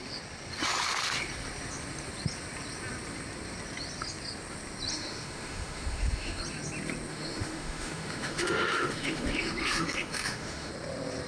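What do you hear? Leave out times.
Dry banana leaves rustling and crackling as a hand turns them over, in scattered bursts.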